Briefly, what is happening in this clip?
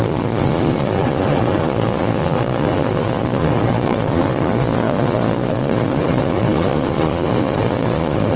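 Cockpit noise of a Cessna Caravan floatplane in flight: its single turboprop engine and propeller running as a loud, steady noise heard from inside the cabin.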